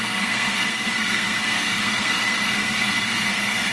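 DeWalt heat gun blowing on high, a loud steady rush of air with a thin whine, heating Kroma Crackle paint on a metal piece. It cuts off suddenly just before the end.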